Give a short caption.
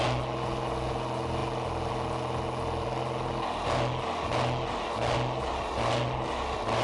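MAN truck's diesel engine revving through a chrome triple-tip side exhaust.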